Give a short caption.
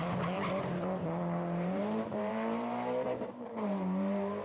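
Rally cars driven hard through a tight tarmac hairpin, one after another: engines rev up and drop back repeatedly through the gear changes and braking, with tyre squeal and skidding.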